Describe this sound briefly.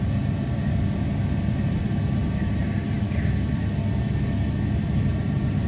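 Steady low background rumble, with a few faint, brief higher sounds.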